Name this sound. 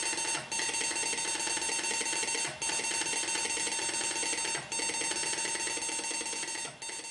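disk drive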